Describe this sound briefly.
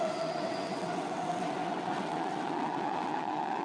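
Metro train running, heard from inside the car: the rumble of wheels on rail under a motor whine that rises slowly in pitch as the train gathers speed.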